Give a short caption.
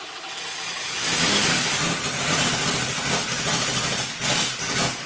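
C8 Corvette drift car's engine on its first start.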